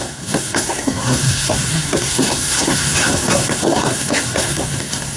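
Metal spoon stirring and scraping cooked radish-leaf bhujia in a metal pot, with many irregular clicks of the spoon against the pot over a soft sizzle from the low heat.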